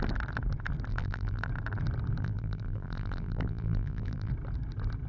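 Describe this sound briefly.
Bicycle riding over a rutted dirt road.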